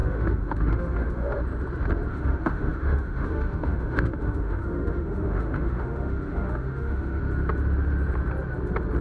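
ATV engine running while riding a rough dirt trail, a steady low rumble with scattered knocks and rattles from bumps in the trail.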